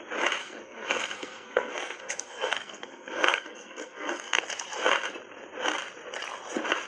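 Ice chunks coated in milk powder being bitten and chewed, a rapid run of crisp crunches about two a second.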